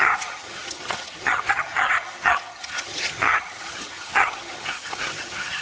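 Pig dogs barking at a wild boar they are holding at bay (bailing it): about eight short, loud barks at irregular intervals, some in quick succession.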